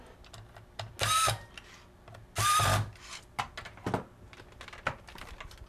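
Small electric screwdriver running in two short bursts, about a second and a half apart, driving the screws of a laptop's memory access door back in. Light clicks and taps of handling the laptop come between them.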